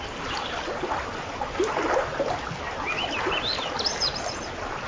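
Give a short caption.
Shallow river running over rocks: steady rushing water with frequent splashes and gurgles.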